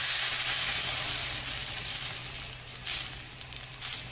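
Egg omelette batter sizzling in hot oil on a tawa as it is poured into a hollowed bread slice. The sizzle fades steadily over a few seconds, with a couple of light clicks near the end.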